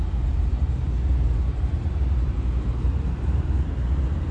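A car engine idling: a low, steady rumble.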